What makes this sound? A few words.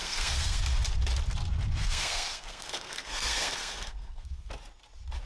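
leaves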